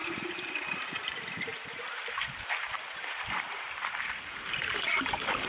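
Spring water trickling and splashing into a glass mason jar held under the spring's outflow, with one sharp knock about five seconds in.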